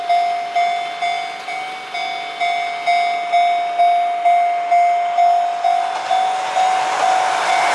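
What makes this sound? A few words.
level crossing bell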